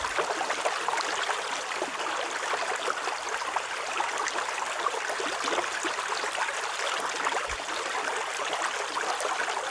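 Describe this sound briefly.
Shallow stream water running and splashing over a rock: a steady rushing with fine splashes throughout.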